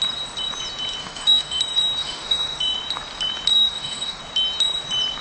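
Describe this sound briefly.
Bear bell jingling steadily on a hiker's gear, struck over and over at an uneven walking rhythm. Each strike starts a bright, high ring that carries on between strikes.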